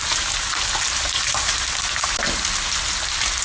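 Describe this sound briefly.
Bacon strips frying in their own fat on a flat griddle: a steady sizzle with frequent small crackles and pops.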